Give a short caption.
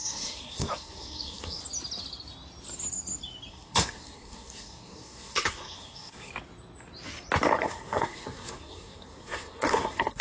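Birds chirping.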